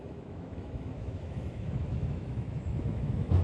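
Street traffic: a vehicle's low rumble growing louder as it approaches along the road, with a short thump about three and a half seconds in.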